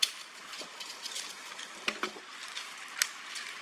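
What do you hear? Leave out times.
Scattered sharp crackles and rustles of dry leaves over a steady outdoor hiss, with a few louder snaps.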